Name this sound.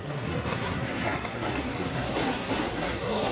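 rumbling noise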